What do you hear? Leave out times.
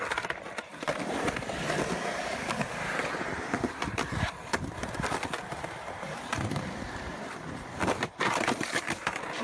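Skateboard wheels rolling over rough, cracked concrete, clicking over the seams.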